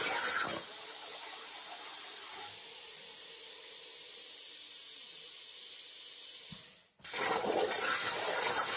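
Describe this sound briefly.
CNC plasma torch cutting thin sheet metal over a water table.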